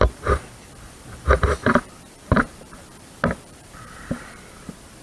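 Several sharp knocks and clicks with brief rustling between them: climbing gear and hands moving close to the camera.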